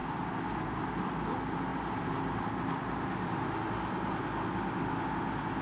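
Steady drone of a trolling fishing boat's engine under a constant rush of wind and churning wake water.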